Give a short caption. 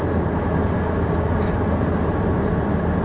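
Steady road and engine noise of a car driving at highway speed, heard from inside the cabin through a dash camera's microphone, with a few faint clicks.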